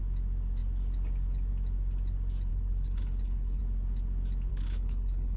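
Semi-truck diesel engine idling steadily, heard from inside the cab, with a faint regular ticking about three times a second and a few light knocks and rattles.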